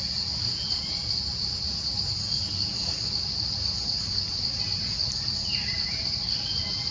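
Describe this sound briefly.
A steady high-pitched insect drone, with scattered faint short chirps and a low rumble beneath it.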